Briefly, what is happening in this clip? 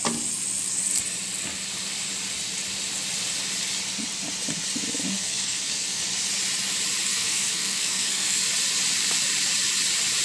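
Shredded cooked chicken sizzling in a nonstick frying pan over the heat, a steady hiss.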